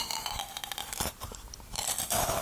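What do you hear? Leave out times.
Close-up eating of white-chocolate-coated dried strawberries.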